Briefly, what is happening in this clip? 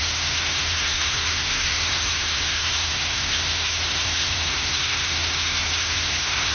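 Sliced zucchini frying in a pan: a steady sizzle with faint scattered crackles.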